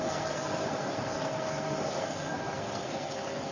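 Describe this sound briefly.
CNC milling machine's end mill cutting under flood coolant.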